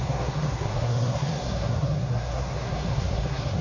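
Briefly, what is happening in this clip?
Intermodal freight train rolling past close by, flatcars loaded with semi-trailers: a loud, steady rumble of steel wheels on the rails.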